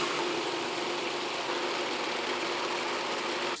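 Food processor motor running steadily, blending pesto while oil is added, then cutting off shortly before the end.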